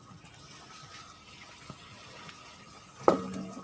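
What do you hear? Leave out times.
Perforated metal ladle clicking, scraping and knocking against a large metal pot as biriyani rice is scooped out.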